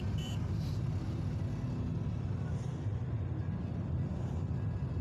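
Steady, loud rumble of road and engine noise from a moving vehicle in city traffic. Two short high beeps sound near the start.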